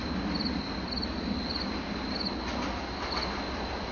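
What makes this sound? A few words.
train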